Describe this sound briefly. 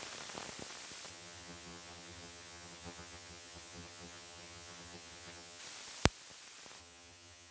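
Surface hiss and crackle of an old film soundtrack running over blank leader.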